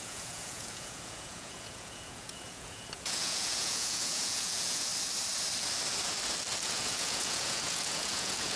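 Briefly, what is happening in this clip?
Water jet from a hose nozzle at city water pressure: a steady hiss of spray falling on foliage.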